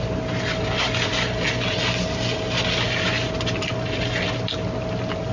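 A person chewing food close to the microphone, with soft wet mouth clicks and smacks and a sharper click near the end, over a faint steady hum.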